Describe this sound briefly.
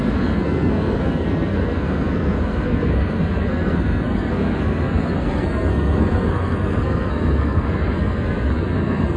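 Union Pacific freight train's boxcars rolling past, a steady loud rumble of steel wheels on rail.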